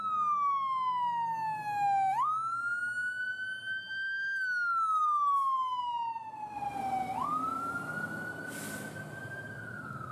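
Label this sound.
siren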